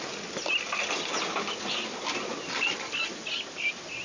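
Chicks peeping: a run of short, thin, high chirps a few times a second, starting about half a second in, over light rustling and knocks.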